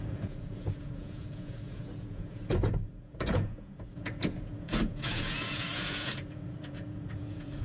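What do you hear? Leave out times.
Knocks, clicks and rattles of monitors, brackets and cables being handled and unmounted inside a tractor cab, over a steady low hum.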